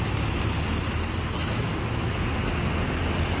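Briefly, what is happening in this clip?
Busy city-street traffic: a steady rumble of buses and cars.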